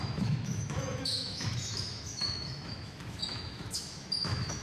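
Basketball being played on a gym court: a ball bouncing and sneakers squeaking on the floor, heard as repeated short, high squeaks.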